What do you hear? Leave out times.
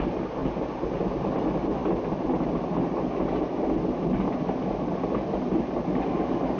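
Passenger train running on the rails, a steady rumble with the rhythmic clatter of wheels over rail joints.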